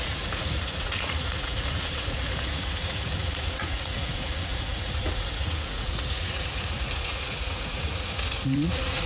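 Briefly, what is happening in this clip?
Pieces of fatty pork sizzling as they fry in a frying pan, with a few sharp taps and scrapes from a wooden spatula stirring them.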